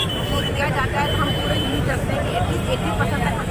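A woman talking into a microphone in Hindi, over steady outdoor background noise.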